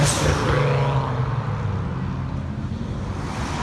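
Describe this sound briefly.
Cars driving past one after another, their engines accelerating and changing pitch as they go by, with several louder passes through the stretch.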